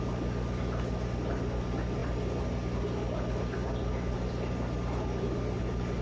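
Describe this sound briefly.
Steady low electrical hum under a faint, even watery trickle.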